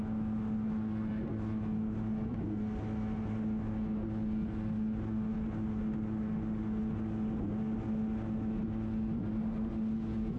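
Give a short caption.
Yamaha WaveVenture jet ski's two-stroke engine running at a steady pitch while cruising, holding one even drone throughout.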